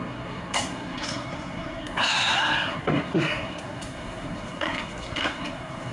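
Swallowing from a glass mug, then a breathy exhale about two seconds in, followed by two sharp knocks as the glass mug is set down on the table. Light clicking of wooden chopsticks near the end.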